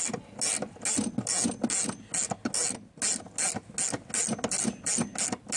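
Hand socket ratchet clicking in short, even bursts, about three a second, as it undoes a 14 mm cap nut, the pawl clicking on each return stroke.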